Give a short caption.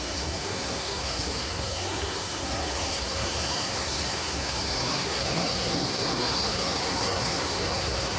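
Steady running noise of model trains on a large model railway layout, mixed with the hall's background hum.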